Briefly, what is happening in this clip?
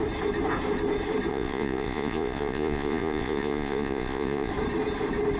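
1910 Minneapolis 22 hp steam traction engine running steadily under steam, with steam escaping around the cylinder.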